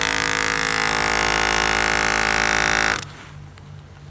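Small brushed DC motor of a hand-held PCB mini drill switched on by its push button, running at a steady speed with a hum and a steady high whine, then stopping suddenly after about three seconds. The motor is fed by an LM358 op-amp PWM speed controller working at 1 to 3 kHz.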